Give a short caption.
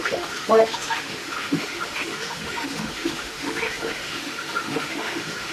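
Water running from a tap into a bathtub, a steady rush with scattered small splashes and knocks.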